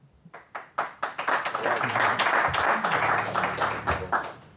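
Audience applauding: the clapping starts about half a second in and dies away near the end.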